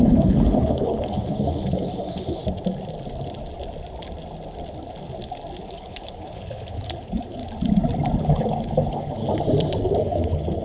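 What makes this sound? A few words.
underwater water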